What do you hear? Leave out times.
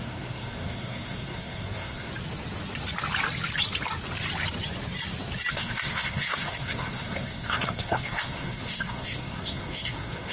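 Water splashing and dribbling in irregular bursts as a raw pig's head is rinsed by hand in a shallow river and lifted out.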